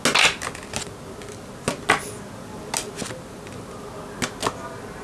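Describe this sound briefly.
Playing cards being flipped up off the edge of a desk and slapping or dropping onto the tabletop: a scattered series of sharp clicks and snaps.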